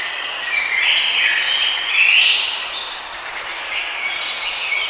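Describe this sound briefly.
Many birds chirping and calling over one another in a dense, continuous chorus, with a steady hiss beneath.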